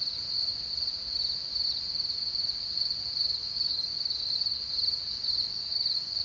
Crickets in a field, summer night. Recorded with H2N, no editing.